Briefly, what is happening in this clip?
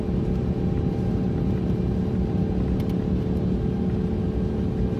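Airbus A350's Rolls-Royce Trent XWB turbofans heard from inside the cabin, spooling up to takeoff thrust in two steps.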